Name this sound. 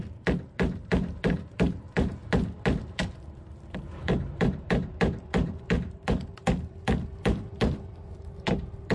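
hammer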